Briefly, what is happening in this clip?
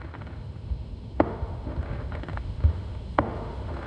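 Fireworks display.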